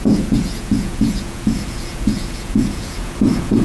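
Marker pen writing on a whiteboard: a run of faint, short strokes as a word is written out.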